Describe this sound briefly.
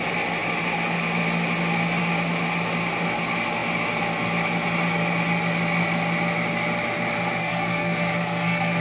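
Steady mechanical hum of reef aquarium pumps and equipment, made of several steady tones.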